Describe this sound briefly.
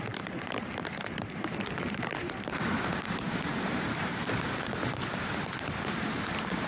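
Heavy rain in strong wind, with drops hitting close to the microphone as a dense stream of rapid ticks over a low rush of wind.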